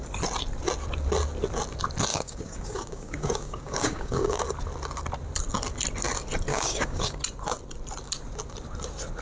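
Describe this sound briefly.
Close-up sound of a person eating.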